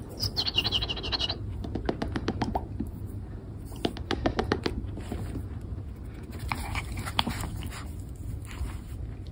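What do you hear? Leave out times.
A small Pomeranian–Chihuahua mix mouthing and nibbling a person's fingers in play. It comes through as faint scratching and clusters of soft clicks.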